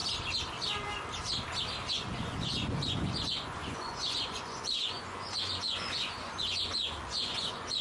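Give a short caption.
House sparrows chirping.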